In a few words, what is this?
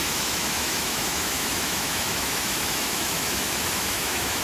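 waterfall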